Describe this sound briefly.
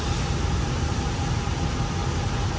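Steady mechanical drone with a low rumble and a couple of constant tones, unchanging throughout.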